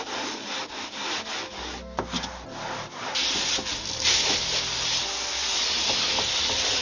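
Sponge scourer rubbed back and forth over a boat's floor in quick scrubbing strokes. About three seconds in, a garden hose starts spraying water over the floor with a steady hiss.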